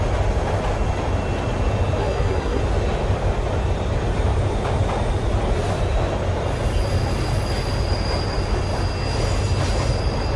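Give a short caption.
Subway train running through a tunnel: a steady heavy rumble of wheels on rail.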